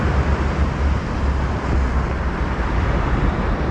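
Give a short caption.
Steady wash of sea surf on a beach, with wind rumbling on the microphone.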